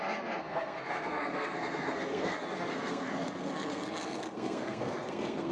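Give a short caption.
Jet noise from a Su-30MKI fighter's twin AL-31FP turbofans as it flies overhead.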